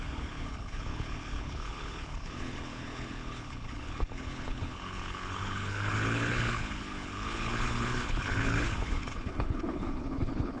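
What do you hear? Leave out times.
Husqvarna dirt bike engine running and revving, its pitch stepping up and down through gear changes.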